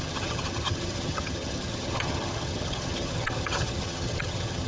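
Steady low hum with several short, sharp clicks scattered through it, the loudest about three and a half seconds in: handling noise from a handheld camera being moved.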